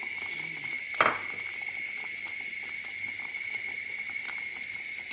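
A pot of curry sauce simmering, with small irregular bubbling pops as coconut milk is poured in and stirred, and one sharp knock about a second in. A steady thin high whine sits underneath.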